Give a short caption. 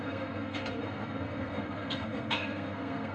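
Steady whir of a kitchen range hood fan, with a few light clicks of kitchenware.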